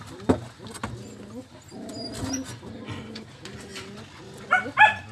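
Young puppies making low, drawn-out whining sounds, then three short, sharp yelps about four and a half seconds in. A single knock about half a second in.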